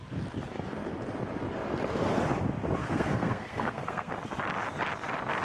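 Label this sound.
snow tube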